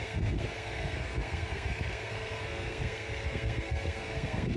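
A steady mechanical whir and hiss fills the room. Soft, irregular low thumps and cloth rustles come with it, from the blanket and wrap being handled close to the microphone.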